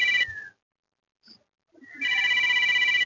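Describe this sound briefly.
A telephone ringing.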